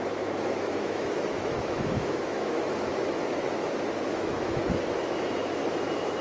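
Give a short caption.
Steady background hiss, with a marker pen writing on a whiteboard and two brief faint high squeaks.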